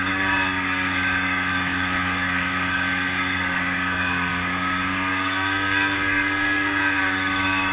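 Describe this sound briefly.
Snowmobile engine of a modified 2006 Ski-Doo Tundra pushing through deep powder.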